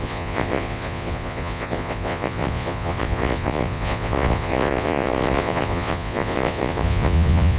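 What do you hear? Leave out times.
Heavy rain falling steadily.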